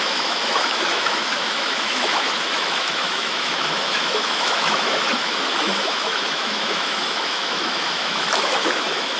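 Fast-flowing, muddy floodwater of a swollen river rushing past the bank in a steady, even rush.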